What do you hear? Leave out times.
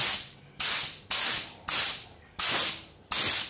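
A paint spray gun with a 1.8 mm nozzle spraying acrylic black in short trigger pulls, putting on a light first coat.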